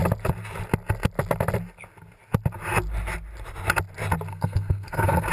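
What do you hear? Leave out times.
Handling noise from a handheld action camera: clothing rubbing and scraping against the microphone, with irregular knocks and clicks as it is swung about.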